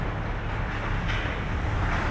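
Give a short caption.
Ice hockey game noise in a rink: a steady wash of arena noise with scattered sharp clicks and knocks from play on the ice.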